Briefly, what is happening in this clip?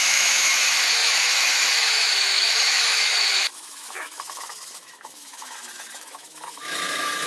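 A run of short power-tool clips on plywood.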